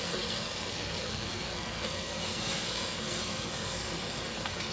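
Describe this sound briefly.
Shredded lamb barbacoa sizzling in a heated volcanic-stone molcajete, a steady hiss throughout.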